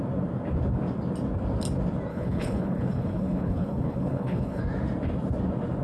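A steady low rumble with a few light clicks and knocks about two seconds in.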